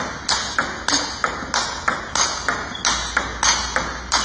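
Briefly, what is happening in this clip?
Table tennis topspin rally.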